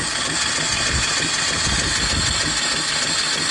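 Steam mill engine (3-inch bore, 4-inch stroke) running on boiler steam: a steady hiss of steam with the engine's repeating low beat underneath.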